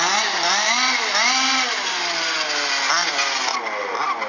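MCD Evo3 Ultimate RC buggy's 30.5cc two-stroke reed-valve engine revving up and down several times as the car drives. The engine is running rich, with far too much fuel in the mixture.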